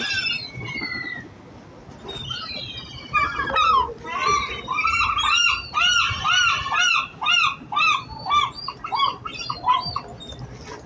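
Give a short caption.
Gulls calling.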